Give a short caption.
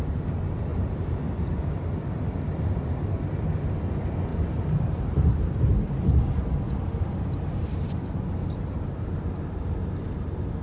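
Road noise inside a car moving at highway speed.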